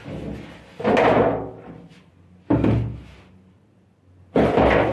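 A few hard knocks and thuds, like things being put down or shut: one about a second in, one near three seconds, then several close together near the end.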